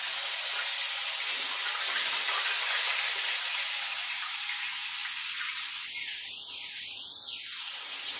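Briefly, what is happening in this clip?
Crumbed oysters frying in shallow oil in a stainless steel pan.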